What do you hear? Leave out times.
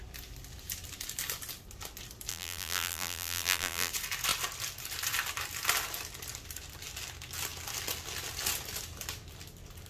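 Small clear plastic bags of diamond painting drills crinkling as they are handled and sorted.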